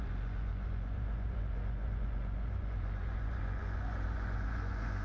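Dive boat's engine running at a steady speed while under way, a low, even drone with the rush of water and wind along the hull.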